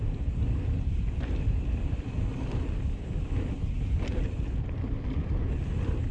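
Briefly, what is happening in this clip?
Wind rushing over the camera microphone on a mountain bike riding fast along a dirt trail, with the tyres rolling on dirt and frequent short knocks and rattles from the bike over bumps.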